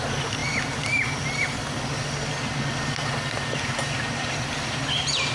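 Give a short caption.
Birds chirping.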